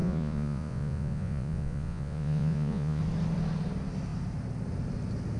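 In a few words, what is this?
truck engine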